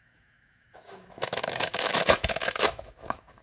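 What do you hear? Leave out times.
Rustling, scraping handling noise as the RC buggy's plastic body shell is taken off by hand.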